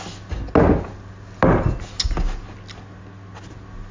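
A few sharp knocks and clatters on a hard surface: two loud ones about a second apart, then two lighter ones close together.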